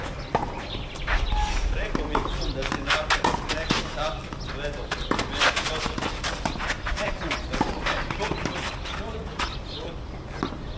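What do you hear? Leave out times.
Tennis rally on a clay court.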